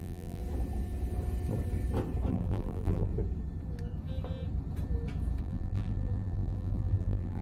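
Keisei Kanamachi Line train heard from inside its rear cab at a station: a steady low rumble of the train's running equipment, with a few sharp clunks and knocks about one and a half to two and a half seconds in and a short high beep near the middle.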